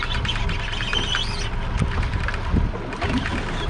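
Wind buffeting the microphone and water moving against a small boat's hull, a steady low rumble with a few scattered knocks.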